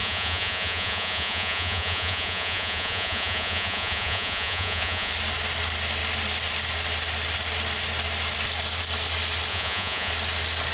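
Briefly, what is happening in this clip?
Pork chops sizzling in olive oil with sliced garlic in a frying pan, over a steady low hum.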